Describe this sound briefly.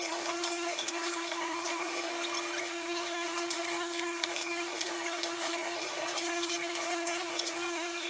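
A steady hum at one constant pitch runs throughout, under faint small ticks and rustles of thin wires being twisted together by hand.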